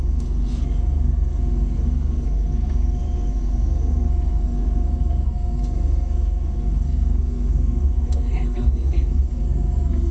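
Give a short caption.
Car engine idling, heard from inside the parked car's cabin: a steady low drone throughout.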